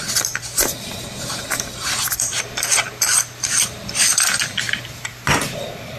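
Harbor Freight Quantum flashlight head being unscrewed by hand, its threads giving faint scraping clicks, then one sharp knock about five seconds in as the head is set down on the wooden workbench.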